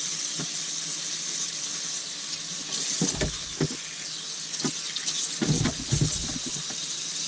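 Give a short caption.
Kitchen faucet running into a stainless steel sink while a car's air cleaner lid is rinsed and scrubbed under it, with a few knocks as the lid is handled against the sink.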